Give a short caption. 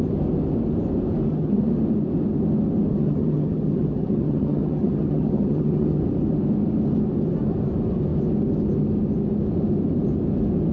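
Steady low roar inside the cabin of an Airbus A320 in descent, engine and airflow noise heard at a window seat over the wing.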